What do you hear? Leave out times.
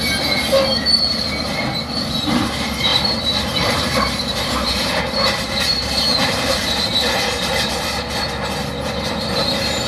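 Shantui crawler bulldozer working under load as it pushes sand: a steady diesel engine with the clank and high squeal of its steel tracks, the squeal swelling and fading several times.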